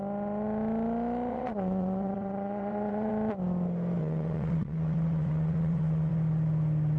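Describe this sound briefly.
BMW M3 E92's V8 through a Meisterschaft aftermarket exhaust, driven hard through the gears: the engine note climbs steadily in each gear and drops sharply at each upshift, several times over.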